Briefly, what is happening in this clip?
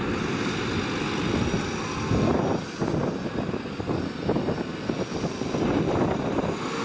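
Fendt 724 Vario tractor's six-cylinder diesel engine running steadily under load, driving the chaser bin's unloading auger as spring oats pour into a trailer.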